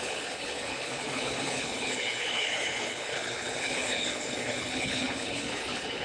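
A sheet of plywood shifted and slid across a table saw's metal top, giving a low scraping and rustling noise over a steady background noise, with a single knock near the end. The saw blade is not running.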